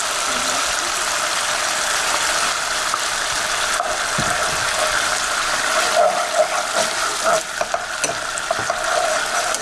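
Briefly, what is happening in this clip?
Hoisin sauce sizzling in hot olive oil in a saucepan, a steady hiss.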